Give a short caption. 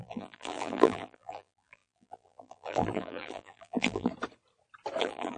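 Water sloshing and slapping against the hull of a small wooden boat in irregular bursts, with small knocks in between.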